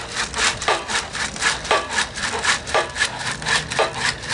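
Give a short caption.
Hand-squeeze generator flashlights being pumped by the oscillating lever of a two-stage pendulum oscillator, their gear trains and small dynamos whirring in a fast, steady run of clicks as each squeeze spins the generators and lights the LEDs.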